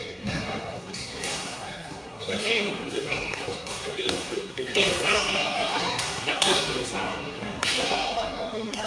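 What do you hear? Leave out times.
Badminton rackets striking a shuttlecock in a rally, with repeated sharp hits and shoes on a wooden gym floor, in a large hall.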